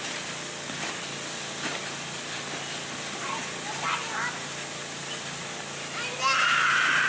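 Children's voices while playing: faint high calls midway, then a child's loud, high-pitched shout lasting about a second near the end, over a steady hiss.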